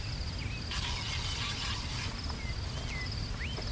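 A faint hiss of pepper spray from a handheld canister, starting about a second in and lasting just over a second. An insect trills steadily in the background, with a few short chirps.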